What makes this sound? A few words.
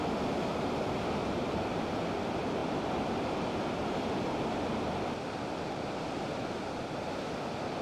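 ocean waves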